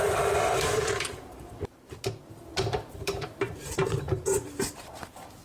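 A small electric motor runs steadily for about two seconds and stops abruptly, followed by scattered light knocks and handling sounds.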